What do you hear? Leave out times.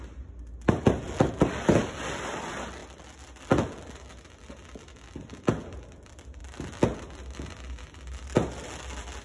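Aerial fireworks bursting overhead: sharp bangs at irregular intervals with crackling and hissing between them.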